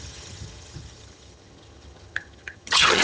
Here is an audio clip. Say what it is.
Sound effects > Natural elements and explosions
Water. Splash. Drip. Drop
Drip, Drop, Splash, Water